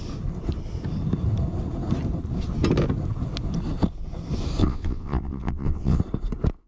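Wind buffeting a body-worn camera's microphone, heard as a steady low rumble, with scattered knocks and rustles as a largemouth bass is handled and leaned over the boat's side for release. It cuts off suddenly near the end.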